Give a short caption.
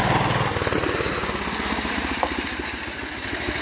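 Engine of a garden tractor built for high speed, running hard as it is driven fast. Its pitch glides up and down and it grows louder and quieter as the tractor passes, moves off and comes back.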